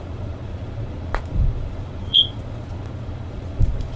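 Hard plastic parts of a Slifer the Sky Dragon model kit clicking and knocking as they are handled, a few separate clicks and soft knocks, the loudest a sharp click about two and a half seconds in. The joints are loose and pieces are coming off.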